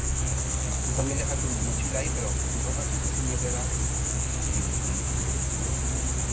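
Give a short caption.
Steady high-pitched insect chorus with a fast, even pulsing, running without a break.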